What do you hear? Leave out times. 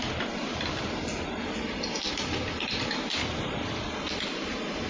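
Computer keyboard being typed on.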